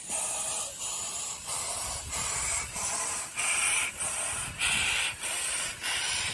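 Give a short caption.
HG 3/4 No. 1 rack steam locomotive pulling away, its exhaust chuffing in slow regular beats over the hiss of escaping steam.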